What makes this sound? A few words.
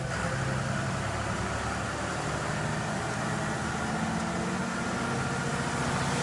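diesel generator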